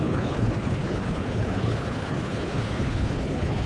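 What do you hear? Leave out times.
Ocean surf washing onto a sandy beach, a steady wash of noise, with wind on the microphone.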